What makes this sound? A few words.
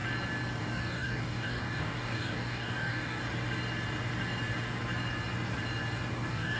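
model locomotive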